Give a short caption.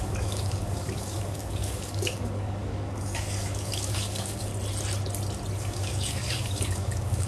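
Water from a handheld sink sprayer running over bare feet into a washbasin, with irregular splashes and drips.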